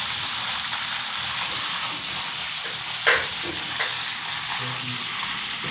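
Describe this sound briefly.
Food frying in hot oil: a steady sizzle.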